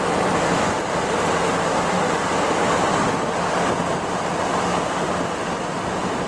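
Inside a 1978 Triumph Spitfire 1500 cruising at a steady speed: loud, even wind and road rush over the steady drone of its four-cylinder engine.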